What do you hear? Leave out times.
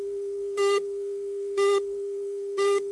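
Steady reference tone on a broadcast videotape leader.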